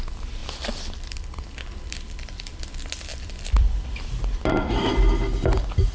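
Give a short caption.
Eating a crusty baguette banh mi wrapped in a paper towel: the crust crackles and crunches with each bite, the paper rustles, and there is chewing.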